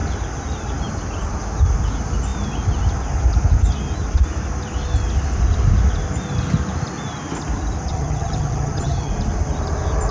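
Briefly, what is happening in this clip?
Rural dawn ambience of insects, likely crickets, chirring in a steady high drone.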